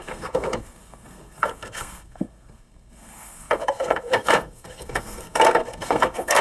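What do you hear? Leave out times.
A vintage plastic toy fire engine being worked out of its cardboard box: irregular scraping and rustling of cardboard with sharp knocks and clicks of hard plastic.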